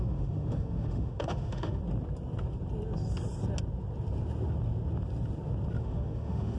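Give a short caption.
A car driving on a gravel dirt road, heard from inside: a steady low rumble of engine and tyres on the loose surface.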